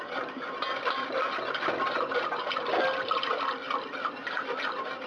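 Wire whisk scraping and stirring in a stainless steel saucepan as milk is poured into a butter-and-flour roux, the liquid sloshing; it is kept moving so the roux does not go lumpy.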